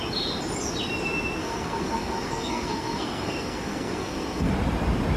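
Tropical forest ambience: several birds giving short chirps and whistles over a thin, steady high note and a low background rumble. The rumble gets louder near the end.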